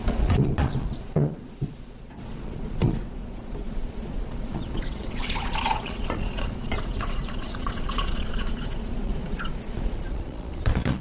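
Liquid being poured, a steady splashing run in the middle lasting about four seconds, with a few sharp knocks of crockery or objects set down before and after it.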